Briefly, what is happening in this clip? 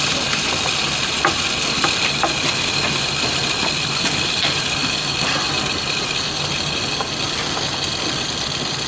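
Coolant being drawn under vacuum through the refill tool's hose and valve into a Porsche 987 Cayman's evacuated cooling system: a steady hiss of flowing liquid over a low hum.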